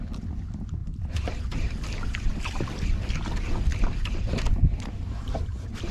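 Water lapping and splashing against a small outrigger boat, with a low wind rumble on the microphone and scattered light ticks and splashes.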